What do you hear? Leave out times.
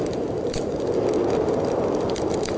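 Fireplace wood fire crackling.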